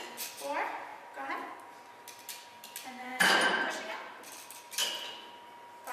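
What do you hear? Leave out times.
Weight stack of a Hoist selectorized leg press clanking as it is worked through reps.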